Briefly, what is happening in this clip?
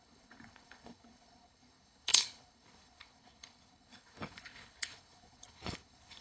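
Small scattered clicks and taps of small screws being fitted by hand into a circulator pump's electrical box.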